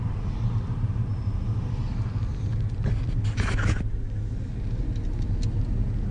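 A car driving in city traffic, heard from inside the cabin: a steady low road and engine rumble. A brief burst of hiss-like noise comes about three seconds in.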